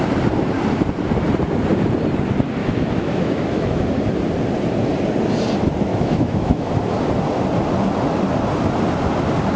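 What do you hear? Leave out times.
Heavy surf breaking and washing in, with wind buffeting the microphone.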